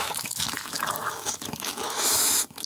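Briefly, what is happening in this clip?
Close-miked eating sounds: a person slurping and chewing instant ramen noodles in spicy broth, with many wet mouth clicks and smacks.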